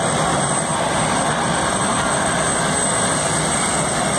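Steady engine noise with a rushing hiss and a thin, high, unchanging whine.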